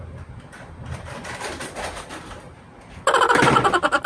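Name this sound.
laughter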